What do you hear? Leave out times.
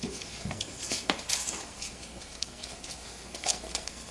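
Puppies moving about on a hardwood floor and nosing a cardboard toy box: scattered light clicks, taps and rustles, with a few sharper ticks.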